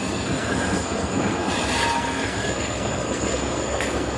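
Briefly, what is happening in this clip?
EMD SD40-2 diesel locomotive sounding its multi-note air horn in three long blasts as it approaches a road crossing.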